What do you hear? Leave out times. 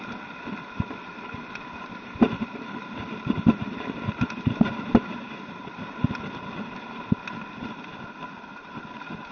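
Mountain bike rolling over a loose gravel track: a steady hum under a clatter of sharp knocks and rattles as the bike jolts over stones.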